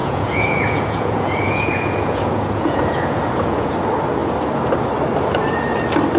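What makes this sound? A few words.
bird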